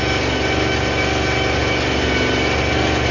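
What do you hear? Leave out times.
Duqueine D08 LMP3 race car's Nissan V8 running at a steady idle.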